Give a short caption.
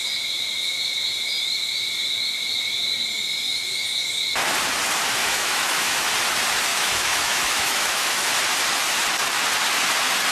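Crickets trilling steadily.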